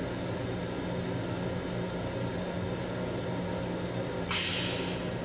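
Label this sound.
train toilet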